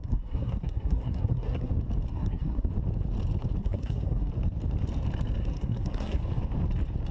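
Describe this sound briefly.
Mountain bike riding fast down a dirt trail: wind rushing over the chest-mounted camera's microphone, with tyres running over loose gravel and the bike rattling in a steady run of small knocks.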